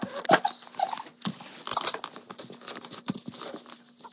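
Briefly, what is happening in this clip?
Fingers squishing and poking slime, making many small sticky clicks and crackling pops.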